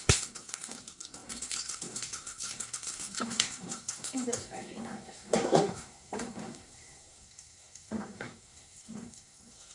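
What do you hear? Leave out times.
Metal cooking utensils knocking, clinking and scraping against pans on a gas hob, in repeated short strikes.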